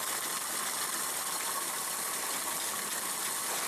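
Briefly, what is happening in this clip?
Two cups of water at a boil in a pot over homemade methyl-hydrate alcohol stoves: a steady, fairly quiet bubbling hiss with a few faint ticks.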